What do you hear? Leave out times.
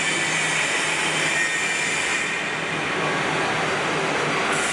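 Heavy metal-working machinery running in a factory hall: a steady, dense mechanical noise with a low hum.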